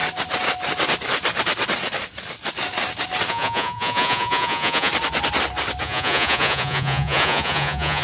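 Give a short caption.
Sliced shallots sizzling and crackling steadily in hot oil in a wok, with a wooden spatula scraping and stirring them against the pan.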